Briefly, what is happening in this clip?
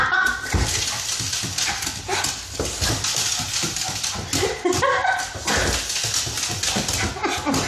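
A small dog running laps on a wood floor, its claws clicking and skittering.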